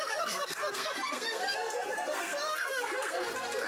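Several people laughing and chattering at once, with overlapping giggles and voices that never drop out.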